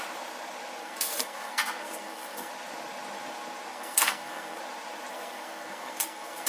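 A handful of light, sharp metal clicks and taps as steel bar pieces are set and adjusted inside a welded grill gate frame, over a steady low hum.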